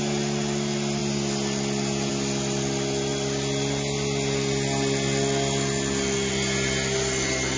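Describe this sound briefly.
Small petrol lawn mower engine on a remote-control tracked mower, running steadily with its blade turning.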